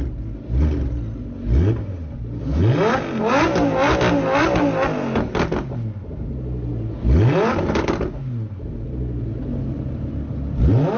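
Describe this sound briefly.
Audi R8 V10 Plus's 5.2-litre V10 with a Capristo exhaust being revved while parked.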